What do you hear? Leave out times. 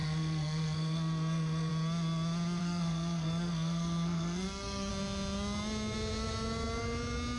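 A 4-foot RC speed boat's gasoline two-stroke engine running hard, heard up close from on board.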